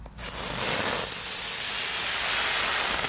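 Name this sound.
firework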